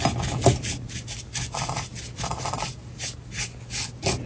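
Paintbrush dabbing and scrubbing paint onto a rough, gritty-textured figure: faint, irregular scratchy strokes, several a second at first, then fewer.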